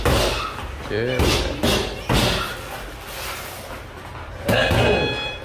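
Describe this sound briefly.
Boxing-glove punches landing during sparring: about fifteen sharp thuds at irregular spacing, some in quick pairs, with short vocal exhales or grunts from the boxers, echoing in a large room.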